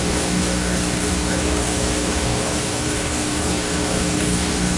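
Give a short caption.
Steady electrical hum and hiss with no other sound.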